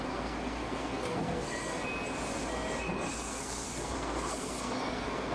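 Inside a linear-motor subway car: a steady running rumble and rail noise. Faint high squealing tones and bursts of hiss come and go in the middle.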